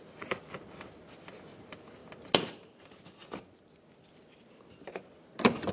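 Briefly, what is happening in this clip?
Irregular plastic clicks, snaps and knocks: the upper grille's clips being pried and popped out through the front bumper cover of a 2007–2011 Toyota Camry, with the plastic grille and bumper knocking as they are handled.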